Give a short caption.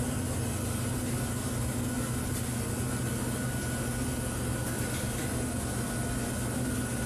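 Self-serve bean-to-cup coffee machine running with a steady hum.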